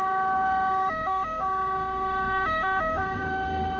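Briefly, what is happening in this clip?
Ambulance two-tone siren of the Italian kind, jumping back and forth between two pitches, with the vehicle's engine running underneath.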